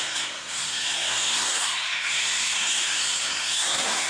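Small RC monster truck running on a concrete floor: a steady high motor whine mixed with tyre noise, briefly louder about four seconds in as it drives up a wooden ramp.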